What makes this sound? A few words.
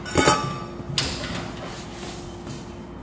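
baseboard heater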